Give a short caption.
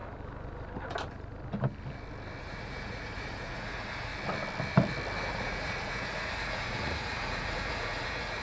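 Honda four-stroke outboard motor running steadily at trolling speed, a low hum.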